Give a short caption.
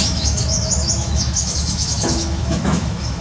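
Small birds chirping and twittering steadily in quick high notes.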